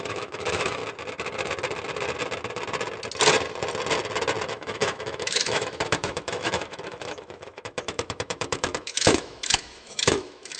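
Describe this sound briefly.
A body-worn metal sound apparatus with rows of copper cylinders being played.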